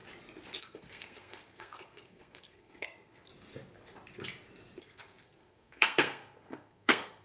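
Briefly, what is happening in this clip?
Thin plastic water bottle crinkling and crackling in the hand as someone drinks from it.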